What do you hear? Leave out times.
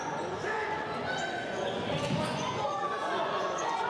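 Sounds of a basketball game in a large gym: voices of players and spectators calling out, with a basketball bouncing on the hardwood court.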